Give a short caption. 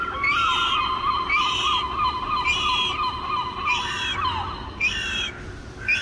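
Birds calling at a feeder.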